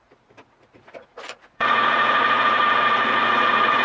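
Metal lathe turning a taper on the shank of an O1 steel drill rod: a steady run with a high, even whine. It starts suddenly about two seconds in, after a few faint clicks.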